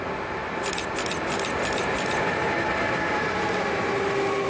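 A freight train hauled by two electric locomotives, a Siemens Vectron leading and a Class 189 behind, approaches and passes close by, its rail and running noise growing louder, with a steady whine in it. A quick run of sharp high ticks comes about a second in.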